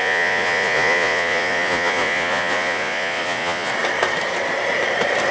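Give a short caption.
Model OO-gauge A Class diesel locomotive hauling coaches around a layout, running with a steady high whine.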